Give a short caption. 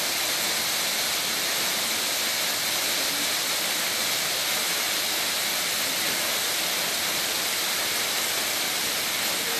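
Narrow waterfall pouring down a rock face and splashing onto stones: a steady, unbroken hiss of falling water.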